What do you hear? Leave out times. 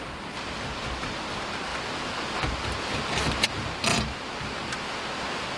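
Gauge cluster being worked loose from a 1972 Chevy C10's metal dash: a few short clicks and knocks, over a steady rushing noise.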